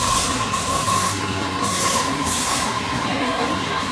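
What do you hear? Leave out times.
Tokyo Monorail train arriving at a platform and slowing to a stop.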